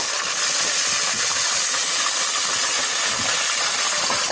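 Onions and garlic frying in hot oil in a pot, a loud, steady sizzle. A short knock is heard near the end.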